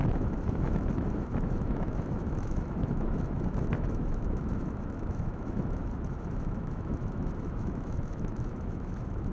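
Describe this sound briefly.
Steady, loud rush of wind and road noise on a camera mounted on a moving vehicle.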